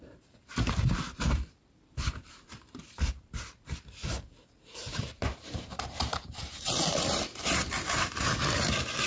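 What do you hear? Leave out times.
A cardboard mailer is torn open and handled: irregular bursts of tearing and rustling cardboard.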